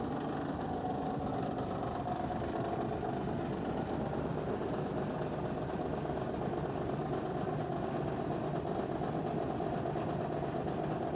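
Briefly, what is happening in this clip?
Ford LT9000 heavy truck's diesel engine on a cold start.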